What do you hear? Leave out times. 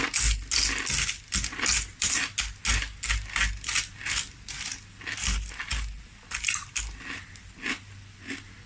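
Close-miked chewing of frosted corn flakes in milk.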